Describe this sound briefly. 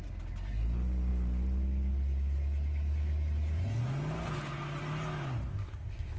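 Dodge D100 pickup's 383 big-block V8 heard from inside the cab as the truck is driven.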